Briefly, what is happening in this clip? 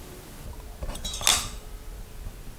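Spring-loaded shutter of a Kodak Baby Brownie being fired.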